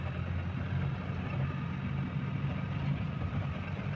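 Truck engine running steadily with a low drone, under a wide rushing noise, as the truck drives along.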